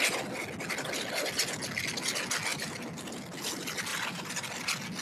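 Steady rushing hiss of a sled travelling over snow and ice, with faint scattered ticks.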